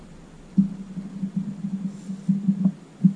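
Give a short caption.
Flux and solder sputtering in soft, irregular pops under the hot tip of a rechargeable soldering iron as it heats an 18-gauge wire in a Deans connector's solder cup.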